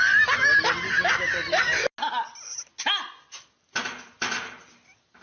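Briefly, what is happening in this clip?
People laughing loudly.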